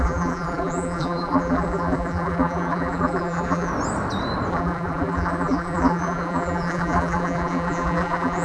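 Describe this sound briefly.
Steady, unchanging rumble of background noise with no clear pitch, which the recordist presents as a disorienting low frequency noise, with small birds chirping and trilling repeatedly over it.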